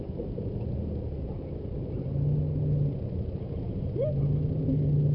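Vehicle engine running at idle: a low rumble with a steady hum that swells twice.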